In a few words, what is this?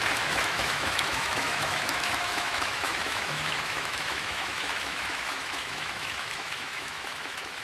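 audience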